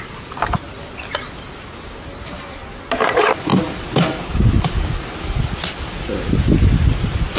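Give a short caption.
Outdoor ambience with a steady high insect buzz, broken by rustling, sharp snaps and dull knocks as dry sticks and firewood are gathered and a large cooking pot is set on an open wood-fire hearth.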